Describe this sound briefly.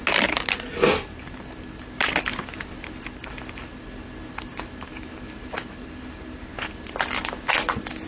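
Scattered light taps and clicks of small plastic toy packaging being handled.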